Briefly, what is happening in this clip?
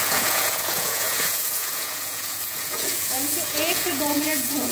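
Boiled chicken pieces sizzling in hot oil with onions and ginger-garlic paste in an aluminium pot, stirred and turned with a metal spatula scraping the pot, as the chicken is browned in the masala.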